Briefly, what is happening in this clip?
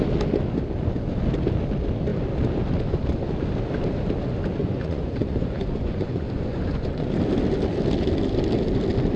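Steady wind buffeting the microphone of a camera moving fast down a paved path, mixed with the rumble of longboard wheels rolling on asphalt.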